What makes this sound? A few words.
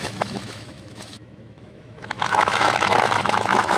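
car tyre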